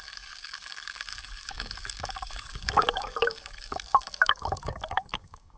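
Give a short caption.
Underwater water sounds as a spearfisher swims: gurgling and bubbling water around the camera.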